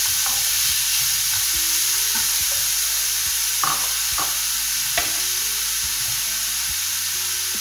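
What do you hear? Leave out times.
Finely chopped raw papaya frying in a hot nonstick pan: a steady sizzle.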